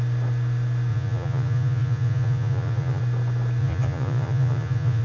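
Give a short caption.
Steady low electrical hum.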